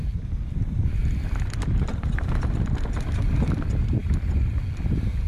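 Mountain bike ridden down a dirt singletrack, heard from a helmet camera: a loud, steady rumble of wind and tyres on the trail, with a running clatter of knocks and rattles as the bike hits roots and bumps.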